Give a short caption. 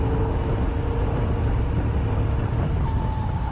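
Two-seater go-kart engine running under way, heard up close over a heavy low rumble. Its pitch climbs as the kart accelerates and holds high down the straight.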